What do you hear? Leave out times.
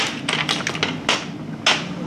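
Handling noise: a run of short scrapes and rustles as a sheet of paper is carried.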